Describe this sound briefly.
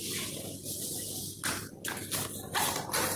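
A sheet of white paper being handled, folded and creased by hand: frequent short, irregular crinkles and rustles, over a faint steady low hum.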